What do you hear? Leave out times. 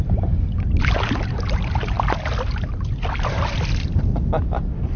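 Water splashing and sloshing as a freshly released musky swims off, over a steady low rumble of water and wind on the microphone.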